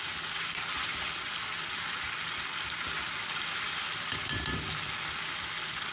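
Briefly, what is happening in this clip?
Thick curry sauce sizzling steadily as it cooks down in a karahi.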